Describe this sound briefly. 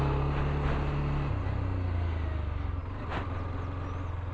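Dafra Next 300 motorcycle engine running under way and accelerating.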